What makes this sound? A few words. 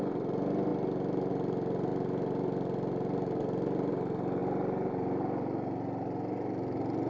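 lawn mower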